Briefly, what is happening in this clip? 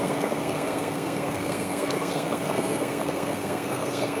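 Thickened chana dal kheer simmering in a pan: a steady bubbling crackle, with a steady low hum underneath.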